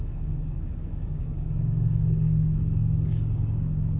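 Low, steady car engine hum that swells a little louder about halfway through.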